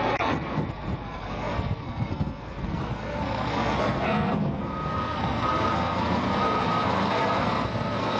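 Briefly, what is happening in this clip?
Heavy trucks' diesel engines running in a yard.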